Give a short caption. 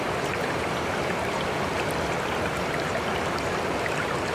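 Steady running water like a stream, an even rushing flow with no change.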